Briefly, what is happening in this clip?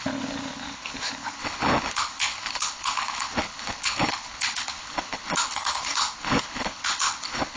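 Typing on a computer keyboard: short runs of key clicks with pauses between them.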